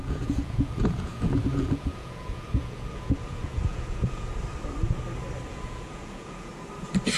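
Low rumbling handling noise from a carried action camera, with irregular soft thumps from walking steps, over a faint steady hum in a large hangar. A brief hissing rustle comes near the end.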